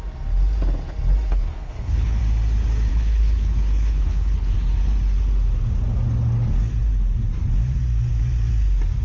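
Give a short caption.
Open-top 1965 Alfa Romeo Giulia Spider 1600's twin-cam four-cylinder engine pulling the car along the road, under a heavy low rumble of wind and road noise.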